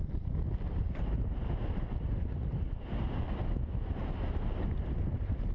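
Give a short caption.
Wind rushing over a helmet camera's microphone as a downhill mountain bike rolls fast down a dirt trail, with tyre noise and a few sharp clicks and rattles from the bike.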